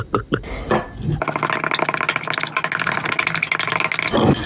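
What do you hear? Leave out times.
Close-up kitchen handling sounds: a glass mixing bowl picked up and set down, with many quick taps, clinks and scrapes as ingredients go in and are stirred against the glass.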